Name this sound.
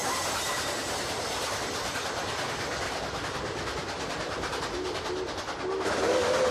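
steam locomotive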